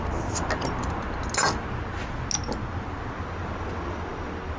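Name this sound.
beer bottle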